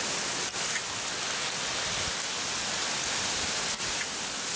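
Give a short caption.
Sea waves breaking and washing over rocks, a steady rushing surf without let-up.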